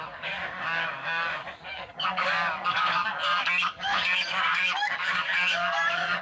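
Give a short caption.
A flock of domestic geese, African and Toulouse, honking without a break, many short calls overlapping.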